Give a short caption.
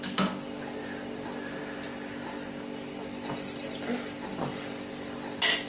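Baby spoon clinking and scraping against a plate as food is scooped up: scattered short taps and clinks, a few with a brief ring.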